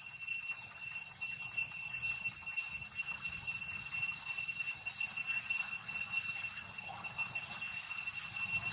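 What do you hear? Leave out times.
Steady high-pitched insect drone ringing in several tones, over a low rumble.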